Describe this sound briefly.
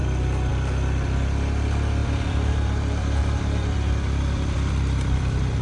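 Off-road utility vehicle's engine running steadily as it drives along, a continuous low drone.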